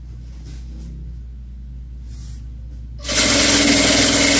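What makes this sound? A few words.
sewing machine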